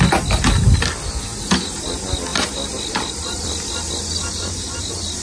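Aluminium ladder knocking and clanking under a person's feet and hands as she climbs down it: a quick cluster of sharp knocks in the first second, then a few single knocks spaced out. Insects chirr steadily in the background.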